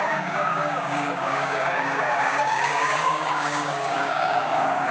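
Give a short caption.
Several Japanese banger-racing cars racing, their engines revving hard against the sound of skidding tyres.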